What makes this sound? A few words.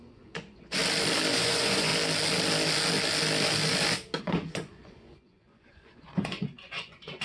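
electric ratchet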